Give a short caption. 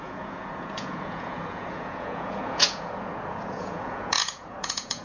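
White plastic phone-holder clamp being handled, its hard plastic parts clicking as the sliding jaw is pulled out and pushed back.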